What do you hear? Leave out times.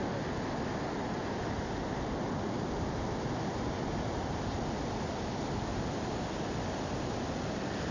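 A steady, even rushing noise with no lines, beats or breaks in it.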